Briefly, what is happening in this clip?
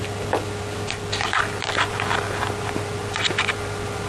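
Scattered light clicks and scrapes over a steady low hum.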